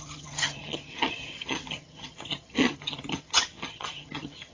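Close-miked chewing of crunchy deep-fried food: faint, irregular crunches and mouth clicks as it is bitten and chewed.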